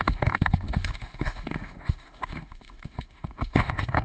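Rapid, irregular knocking and rubbing right against the microphone: the handling noise of the camera being moved and repositioned. It starts suddenly and carries on throughout.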